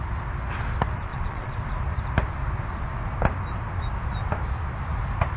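Steady rushing of a distant 70 mm electric ducted-fan RC jet in flight, mixed with wind on the microphone. Five sharp clicks are spread through it.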